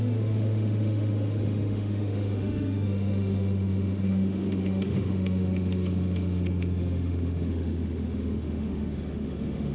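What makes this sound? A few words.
car engine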